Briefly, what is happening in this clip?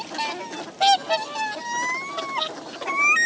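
A flock of whooper swans calling.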